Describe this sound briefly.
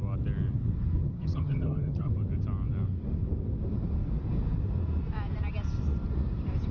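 A young man speaking in short phrases.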